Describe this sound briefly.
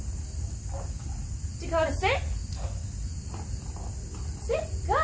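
A Mini Australian Shepherd puppy whining in about four bouts of short, falling cries, over a steady chirring of crickets.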